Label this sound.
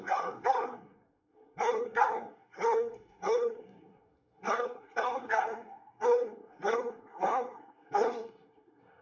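dog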